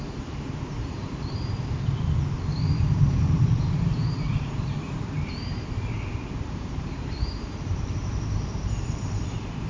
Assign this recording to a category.
Soundscapes > Nature